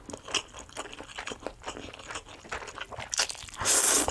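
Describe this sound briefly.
A person slurping and chewing stir-fried instant noodles close to the microphone.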